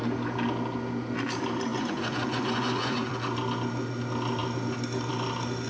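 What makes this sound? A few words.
drill press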